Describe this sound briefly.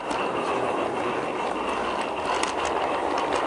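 G-scale garden-railway train rolling along the track, heard from a car in the train.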